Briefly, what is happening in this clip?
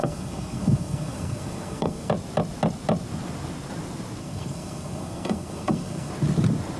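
Knocking on a car's side-window glass in quick runs of four or five raps.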